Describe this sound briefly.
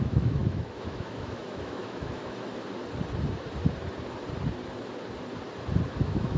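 Steady rushing air noise, like a room fan.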